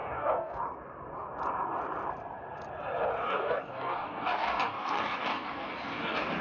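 Military jet flying low past, its engine noise a continuous broad rush that takes on a crackling edge from about four and a half seconds in.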